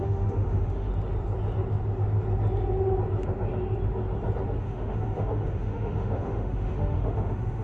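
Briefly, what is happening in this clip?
Hyderabad Metro train running between stations, heard from inside the carriage.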